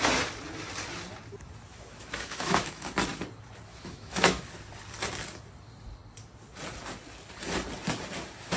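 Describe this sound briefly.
Plastic wrapping of compressed pine-shavings bales being cut, torn and pulled apart, a series of short tearing and crinkling sounds with loose shavings spilling and rustling.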